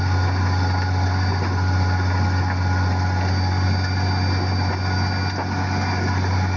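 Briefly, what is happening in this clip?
Heavy diesel road-construction machinery running steadily, a constant low engine drone with several steady high whines over it.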